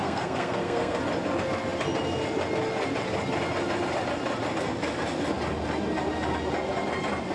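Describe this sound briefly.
A ride vehicle's motor running steadily as it travels along, with a continuous rattling clatter.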